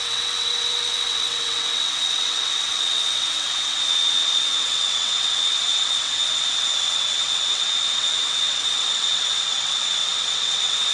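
Electric drill running steadily at high speed, boring a mortise into a wooden chair leg through a long bit held in a drilling guide, with a steady high whine. It starts at once and runs down just before the end.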